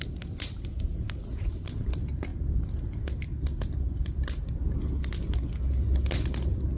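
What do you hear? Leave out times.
Open wood fire crackling, with irregular sharp pops and snaps.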